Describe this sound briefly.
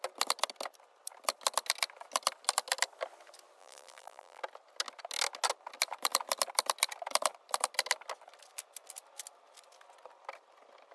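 A rapid, irregular clatter of clicks and knocks from wooden boards and tools being handled during work on a shed wall.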